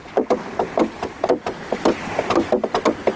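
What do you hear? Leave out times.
Tools knocking on the hollowed wooden hull of a freshly carved dugout canoe.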